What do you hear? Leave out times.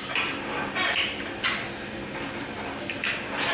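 Close eating sounds of two people eating goat meat by hand: chewing, lip-smacking and sucking meat off the bone, heard as irregular short wet clicks and smacks.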